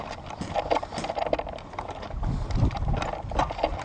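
Footsteps on dry dirt, with gear rattling and scuffing as a person moves on foot: a run of irregular clicks and knocks with a few dull thumps.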